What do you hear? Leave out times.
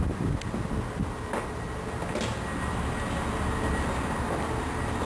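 Footsteps walking indoors.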